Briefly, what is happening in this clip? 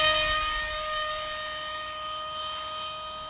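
Radio-controlled F-5 Tiger model jet flying, its engine a steady high whine. The pitch sweeps down on each flyby.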